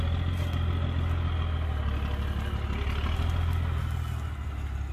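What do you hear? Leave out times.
Heavy diesel earthmoving machinery running under load.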